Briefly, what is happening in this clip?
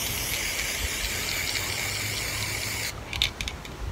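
Aerosol spray-paint can hissing as paint is sprayed in long bursts, stopping briefly several times when the nozzle is released.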